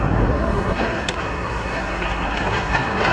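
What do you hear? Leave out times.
Steady low rumble of jet aircraft noise.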